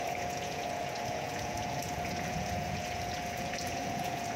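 Steady rain falling, with scattered small drop ticks and a steady high hum held at one pitch underneath.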